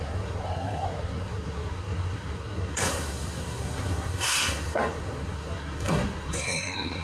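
Meitetsu 6800-series electric train car, with the steady low hum of its equipment, and several sharp knocks and thumps of its sliding doors, typical of a station stop. A brief high tone sounds near the end.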